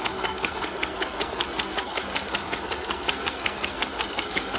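Electric starter cranking the John Deere LA115's freshly rebuilt engine with its spark plug removed: it spins freely with a steady whirr and a quick, even ticking of about six beats a second, and stops right at the end. The cranking builds oil pressure and draws fuel into the carburetor before the first start.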